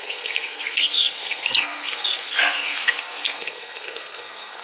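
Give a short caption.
Scattered sharp clicks and light knocks of a bamboo tube being handled and pried open by hand, with faint bird or insect chirps behind.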